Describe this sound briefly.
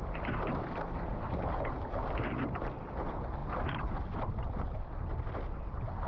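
Wind rumbling heavily on the microphone over water rushing past the hulls of a Nacra 15 sailing catamaran under way, with frequent short splashes.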